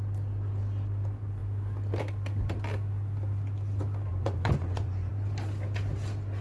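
Handling of a Silhouette Portrait 3 cutting machine's plastic lid and a paper sticker sheet: a few clicks and rustles about two to two and a half seconds in, and a sharper knock about four and a half seconds in, over a steady low hum.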